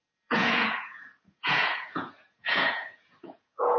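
A woman breathing hard from exertion during press-ups: four heavy, audible breaths, about one a second.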